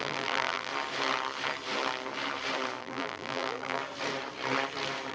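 RC helicopter flying 3D aerobatics: main rotor whirring over a steady motor hum, the blade noise swelling and fading about twice a second as the helicopter flips and rolls.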